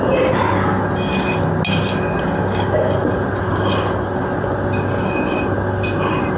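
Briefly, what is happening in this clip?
A spoon scraping and clicking against a stemmed dessert glass while scooping up soft, wet clay mix. There are a few sharp clinks.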